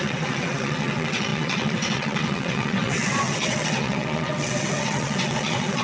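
An engine idling steadily: a low rumble with a fast, even pulse. A few faint clicks sound over it.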